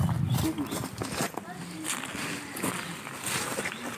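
Scattered rustles and light taps of hands and feet on dry leaf litter on bare ground, with a brief low murmur of voice at the start.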